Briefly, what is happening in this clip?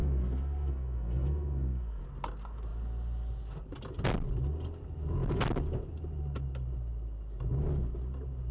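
Car engine heard from inside the cabin, revving up and easing off in repeated swells as the car moves off and pulls away.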